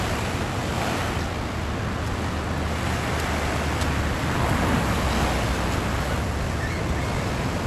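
Steady wash of sea surf against the rocks, with wind rumbling on the microphone.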